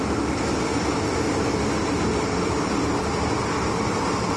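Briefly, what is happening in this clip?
Hong Kong MTR M-Train, a Metro-Cammell electric multiple unit, running at speed through a tunnel, heard inside the passenger car as a steady loud rumble of wheels on rail.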